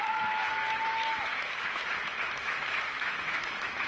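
Audience applauding steadily with dense, continuous clapping; a long high-pitched held call rings out over it and fades about one and a half seconds in.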